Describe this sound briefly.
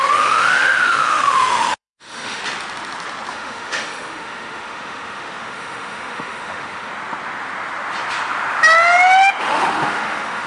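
Emergency vehicle siren wailing.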